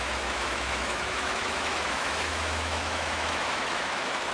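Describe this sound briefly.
Rain falling steadily as a continuous hiss.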